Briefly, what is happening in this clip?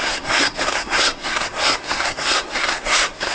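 Bow saw cutting through a fallen log.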